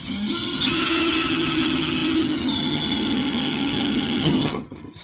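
Electric drill spinning up and driving a twist bit through thin sheet metal. The motor's steady whine drops in pitch about halfway through, then stops near the end, followed by a brief knock.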